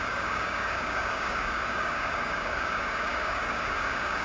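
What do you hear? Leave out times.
Steady rush of water from a FlowRider surf simulator, a thin, fast sheet of pumped water pouring up the ramp, unbroken and even throughout.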